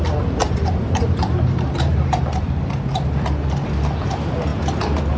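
Shod horses' hooves clip-clopping on cobblestones as the horses walk, about two to three hoof strikes a second, over a steady low rumble.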